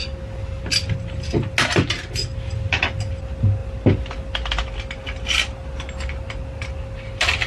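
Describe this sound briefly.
Irregular clicks and clacks of plastic toy blaster parts being handled and pried apart.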